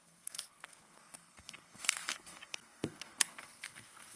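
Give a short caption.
Keycaps pressed onto clicky Kailh Choc low-profile mechanical switches on a Dirtywave M8, giving scattered light clicks and snaps.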